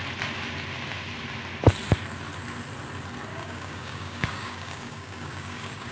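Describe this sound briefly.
Ginger-garlic paste sizzling steadily in hot oil in a nonstick kadhai, stirred with a wooden spatula.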